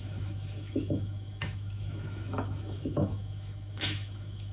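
Scattered light clicks and knocks, about eight in all, over a steady low hum, with the sharpest ones about three and a half seconds in and near the end.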